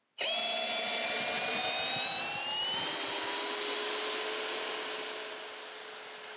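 Hilti SF 6H-A22 cordless hammer drill driving a long lag screw into a log, its motor and gearbox making a steady whine under load. The whine starts about half a second in and rises a little in pitch over the first few seconds. It grows quieter in the second half as the screw sinks deeper.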